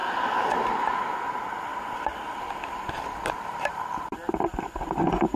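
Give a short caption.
Insects droning steadily.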